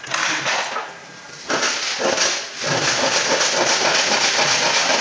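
A sharp click about one and a half seconds in, then a stationary power saw with a thin vertical blade cutting through an MDF trim panel: a loud, steady cutting noise with a fast, even flutter.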